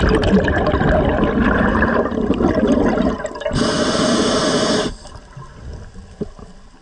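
Underwater water noise picked up by a dive camera: a rough, gurgling rush of water for about three seconds, then a shorter, higher hiss from about four to five seconds in.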